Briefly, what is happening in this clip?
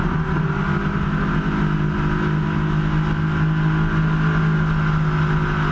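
Ski race boat's engine running flat out at racing speed, a loud steady drone with wind buffeting the open cockpit.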